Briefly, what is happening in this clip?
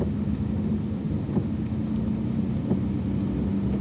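Car driving on a wet road, heard from inside the cabin: a steady low rumble of tyres and engine with a droning hum.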